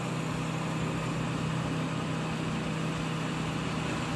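Large tracked wood chipper running steadily while its conveyor discharges chips onto a pile: an even engine drone with a constant low hum and no change in pitch.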